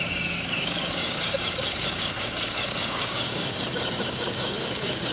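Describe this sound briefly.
Scale RC crawler truck's electric motor and geartrain whining as it crawls over loose gravel, the pitch rising and wavering with the throttle.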